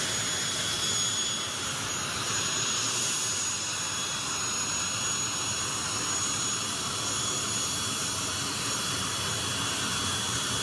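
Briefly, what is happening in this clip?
Aircraft turbine engine running steadily, a loud continuous rush with a thin high-pitched whine over it.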